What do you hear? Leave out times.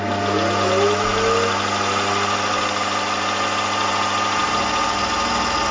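A couple of knocks.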